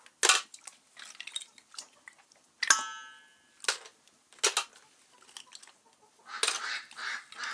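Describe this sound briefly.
River snail shells clicking and knocking against a stainless steel bowl and each other as they are handled and stirred by hand.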